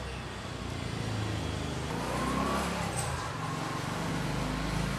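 A motor vehicle's engine running nearby, a low rumble that swells and grows louder over the few seconds.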